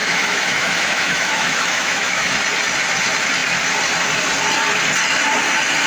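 Automatic silage round baler-wrapper running, with a steady mechanical noise from its feed conveyor and baling chamber as it takes in chopped silage.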